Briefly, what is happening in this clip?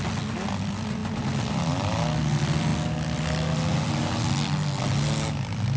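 Engines of several four-cylinder demolition derby cars revving up and down, their pitch rising and falling again and again as they push against one another.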